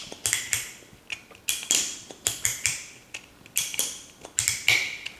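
Glow-in-the-dark plastic Nayici Luminous Musketeer slider fidget toy pushed back and forth through its four click stages: repeated sharp clicks, often two or three in quick succession, each with a brief ringing tail.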